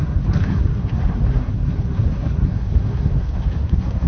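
Car driving on a gravel road, heard from inside the cabin: a steady low rumble of engine and tyres on gravel.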